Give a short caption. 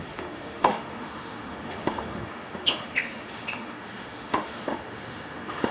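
Tennis rally on a hard court.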